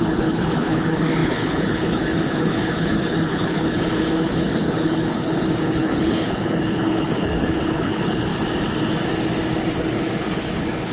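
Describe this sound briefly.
RV rooftop air conditioner running: a steady fan rush with a constant low hum.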